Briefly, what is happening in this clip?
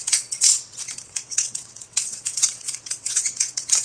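Butterfly knife (balisong) being flipped over and over: a quick, irregular run of sharp metallic clicks and clacks as the handles swing around and strike each other.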